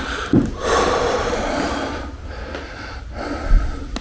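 A heavy-set man breathing hard from the effort of squeezing through a narrow opening: two long, heavy breaths, with a brief knock just before the first and a low thud near the end.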